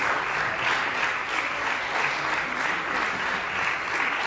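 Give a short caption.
Concert audience applauding, a steady unbroken wash of many hands clapping.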